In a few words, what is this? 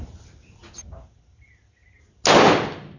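gunshot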